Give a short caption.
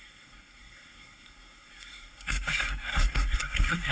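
Slushy broken ice and icy water splashing and crunching as a rider's leg moves through them.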